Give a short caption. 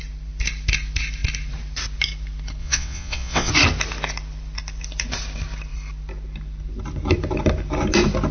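Plastic LEGO Technic parts (axles, bushings and wheels) being handled and pushed together: a scatter of sharp clicks and snaps, with short spells of plastic rubbing and scraping.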